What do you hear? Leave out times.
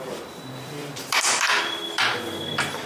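Carrom break shot.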